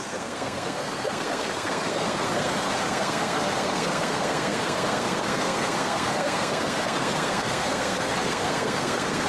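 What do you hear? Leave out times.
Small waterfall pouring into a shallow, rocky stream: a steady rush of falling and flowing water.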